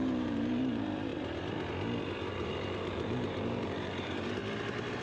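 Two-stroke dirt bike engine running and being revved, its pitch swelling and dropping several times in the first couple of seconds, then holding a steadier note.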